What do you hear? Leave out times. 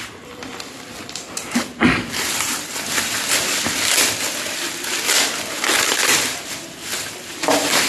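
Plastic bubble wrap crinkling and rustling in irregular bursts as it is cut open with a knife and pulled off a package.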